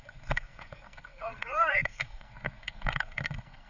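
Mountain bike setting off down a rutted, stony dirt track: a run of knocks and rattles from the bike and helmet-mounted camera jolting over the ground, with wind on the microphone. A short voice call that rises and falls in pitch comes about halfway through.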